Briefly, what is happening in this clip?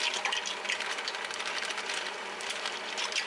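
Dry conchiglie pasta shells rattling in their plastic bag and clattering into a saucepan of water.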